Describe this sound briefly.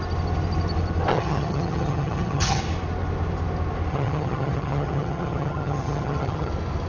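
Sacramento Northern 402 diesel switcher locomotive idling with a steady low engine rumble.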